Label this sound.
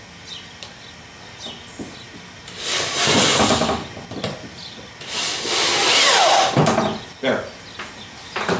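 power drill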